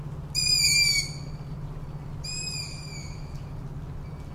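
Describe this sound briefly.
Tawny owl calling.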